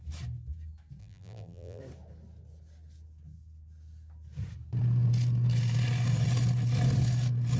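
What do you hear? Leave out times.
Wood lathe spinning a Sissoo (Indian rosewood) bowl while a turning tool hollows its inside.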